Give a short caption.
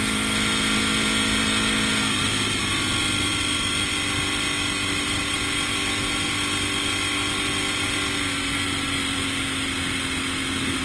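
A road vehicle's engine running along with road noise while driving.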